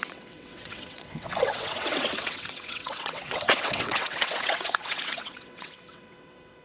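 Water splashing and dribbling around a wire-mesh fish basket on a rope, with small clicks and knocks, for a few seconds, after which it dies down.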